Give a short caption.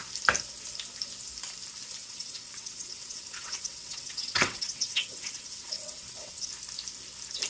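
Eggs frying in oil in an electric skillet.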